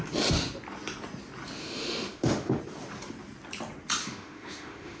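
Two people eating jhol momo, Nepali dumplings in a soupy sauce, by hand: quiet wet eating and chewing sounds with a few soft knocks and clicks, the sharpest about two and a half seconds in.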